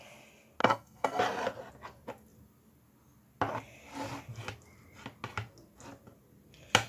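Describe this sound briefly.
Metal spoon scraping and clinking against a bowl while scooping rice, close to the microphone: scattered short scrapes and clicks.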